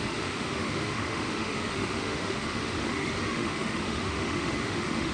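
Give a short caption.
Drying blowers of a WashTec SoftCare² Pro gantry car wash switching on abruptly and running steadily as a loud rush of air with a faint high whine.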